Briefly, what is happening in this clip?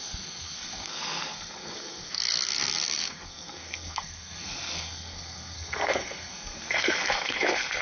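Creek water running steadily, with several short bursts of splashing as a hooked walleye is brought in through shallow water.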